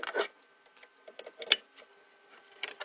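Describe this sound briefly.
Irregular clicks, taps and metallic clinks as the parts of an electric hand planer are handled and fitted together by hand.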